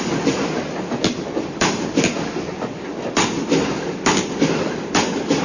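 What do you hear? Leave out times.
Fireworks display: a rapid string of bursting shells and crackling.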